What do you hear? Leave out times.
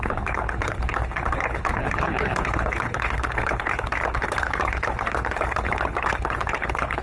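An audience applauding: dense, steady clapping from many hands, with a low steady hum beneath.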